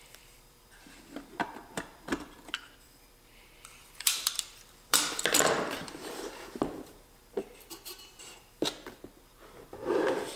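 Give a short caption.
Plastic housing of a Rosewill food dehydrator being handled and taken apart with a hobby knife and a screwdriver: irregular spurts of scraping, clicking and knocking on the plastic.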